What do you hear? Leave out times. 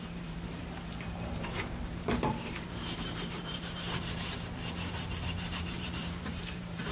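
Steel wool wet with paint stripper scrubbed back and forth over a wooden molding plane, faint repeated rubbing strokes that strip old finish and grime off the wood.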